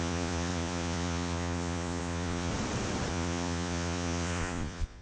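Loud, steady roar of a big whitewater rapid pouring over a ledge close by. About four and a half seconds in it cuts off suddenly, leaving a much quieter flow of water.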